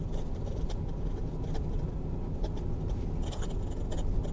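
Fountain pen nib, a Jinhao X850, writing quick cursive on notebook paper: faint, intermittent scratching as the strokes are made, with more strokes in the second half.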